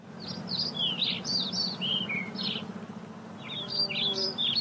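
A songbird singing two quick phrases of high chirps, the second starting nearly three and a half seconds in, over a steady low hum.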